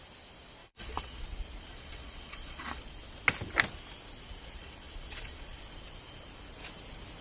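Steady high-pitched insect buzz of the rainforest, with a couple of sharp knocks and rustles near the middle as a woven bamboo fish trap is handled and set in a small stream.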